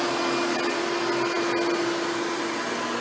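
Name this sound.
vacuum cleaner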